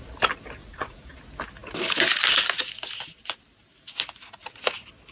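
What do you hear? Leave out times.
Snack packaging being handled and torn open: four separate bursts of crinkling and tearing.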